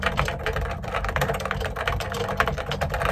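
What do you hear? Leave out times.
Fast, continuous typing on a JUKI Celavi FK212-JS keyboard with Topre Hipro switches and 25 g domes, resting on two stacked desk mats and picked up through an iPhone 12 Pro microphone.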